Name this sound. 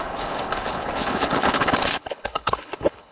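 hatchet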